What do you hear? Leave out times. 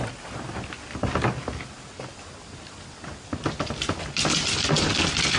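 Wheeled plastic garbage bin rattling and clattering as it is rolled over the lawn.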